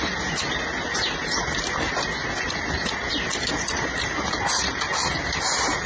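Close-up eating sounds of a person chewing and slurping food, with scattered light clicks of chopsticks and a metal spoon against porcelain. About four and a half seconds in there is a denser, noisier stretch as food is shovelled from the bowl into the mouth with chopsticks.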